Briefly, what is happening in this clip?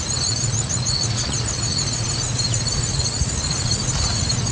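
Insects trilling steadily: a continuous, fast-pulsing high chirring at two pitches.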